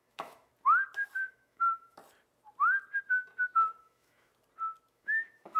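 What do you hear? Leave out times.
A man whistling a tune in short held notes, many of them scooping up into pitch. Several sharp knife chops on a wooden cutting board fall between the notes.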